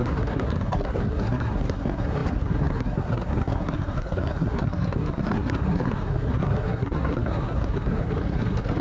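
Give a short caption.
Chopper-style motorcycle running at a steady cruising speed, with wind rushing over the microphone.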